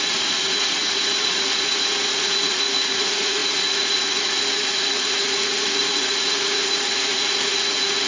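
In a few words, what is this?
food processor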